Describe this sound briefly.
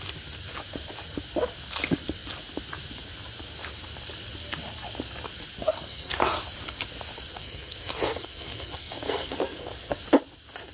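Close-up eating sounds: wet squishing of curry-soaked turmeric rice squeezed by hand, with chewing and lip smacks coming as irregular sharp clicks and squelches. A steady high-pitched shrill tone runs behind them.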